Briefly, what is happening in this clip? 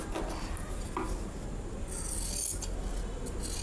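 Large tailor's scissors cutting through fabric.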